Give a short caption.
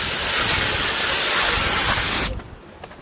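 Gravity-feed compressed-air paint spray gun hissing as it sprays, in several bursts that start and stop as the trigger is pulled and released.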